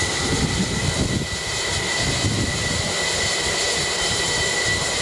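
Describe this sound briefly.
Jet aircraft engines running on a carrier flight deck: a continuous loud roar with a steady high-pitched whine.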